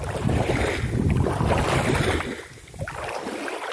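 Wind buffeting the microphone as a low rumble, over the light splashing of a dog wading through shallow river water; the wind drops away after about two and a half seconds.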